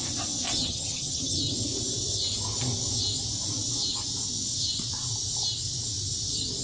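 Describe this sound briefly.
Outdoor insect chorus.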